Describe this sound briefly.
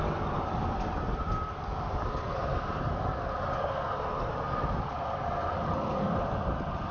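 Road traffic on a nearby highway bridge: cars and trucks passing in a steady, continuous stream of tyre and engine noise with a low rumble.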